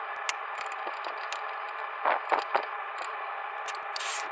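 Small scrapes and clicks of a part being handled and pressed back into place inside an open stereo receiver's chassis, over a steady hiss.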